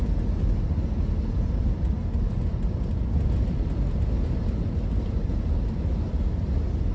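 Triumph Stag's V8 engine burbling steadily at cruising speed, heard from inside the car together with a constant low road and wind rumble.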